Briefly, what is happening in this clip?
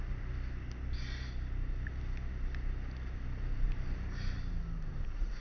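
Inflatable boat's outboard motor running steadily underway, with the rush of wake water and wind, and three short hissing bursts.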